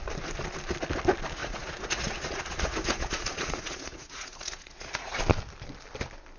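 Diamond painting canvas under its plastic protective film crinkling and crackling as it is handled and unrolled to flatten it. It is a dense run of small crackles with a few louder ones about four and a half and five and a half seconds in, thinning out near the end.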